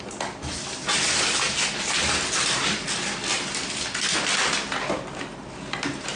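Hard plastic L.O.L. Surprise Underwraps toy capsule being twisted and handled by hand: plastic scraping and rattling in uneven spells, loudest about a second in.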